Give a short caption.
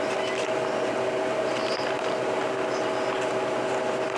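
Scattered crinkles and clicks of plastic packaging being handled as an oxygen absorber packet is taken out and set into a small clear bag.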